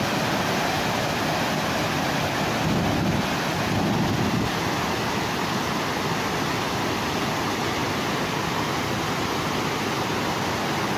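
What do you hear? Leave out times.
Waterfall's steady rush of falling water, loud and close, with a few deeper surges swelling and fading.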